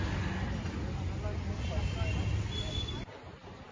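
Road traffic on a busy city street: a steady rumble of engines, with scattered voices nearby. It drops away suddenly about three seconds in to a much quieter background.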